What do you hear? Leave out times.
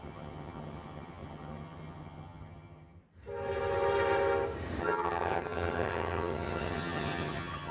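Steady rumble of a station platform with trains idling.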